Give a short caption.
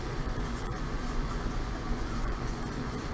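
Sharpie marker writing on a card holder: faint scratching over a steady background hiss.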